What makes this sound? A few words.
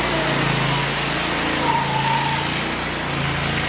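mower engine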